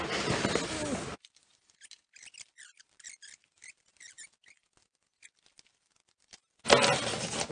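Styrofoam packaging rubbing and squeaking: the foam box slides out of its cardboard box, a near-silent stretch with faint squeaks follows, and about a second before the end the foam lid scrapes as it is pulled off.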